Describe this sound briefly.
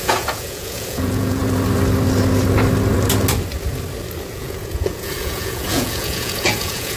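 Food sizzling in hot oil in a pan.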